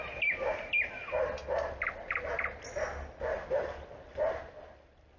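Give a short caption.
Nightingale singing: fast runs of sharp clicking and rattling notes, a raspy phrase, and now and then a string of short high whistles, with brief pauses between songs.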